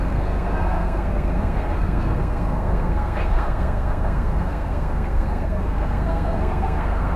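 Steady, loud background rumble and hiss with indistinct voices mixed in, and a brief sharper sound about three and a half seconds in.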